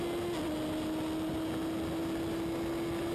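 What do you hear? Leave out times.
Reynard Inverter sports racer's motorcycle-derived Suzuki four-cylinder engine, heard from the open cockpit, accelerating hard through the gears: the note climbs and steps down at three quick upshifts.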